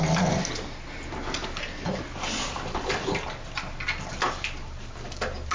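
Dogs' wet licking and mouth sounds, with scattered light clicks of a fork against a plate.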